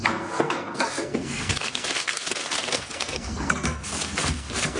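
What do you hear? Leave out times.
Close-up handling sounds of household goods being restocked: packaging and plastic rustling, with many quick taps and knocks as items are picked up and set down.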